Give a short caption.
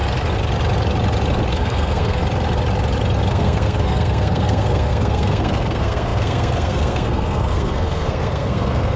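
Light aircraft's piston engine and propeller running steadily at low taxi power, an even, unbroken drone with a strong low hum.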